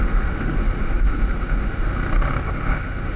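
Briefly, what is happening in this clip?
Dirt bike engine running at varying throttle over a steady low rumble, its pitch wavering up and down.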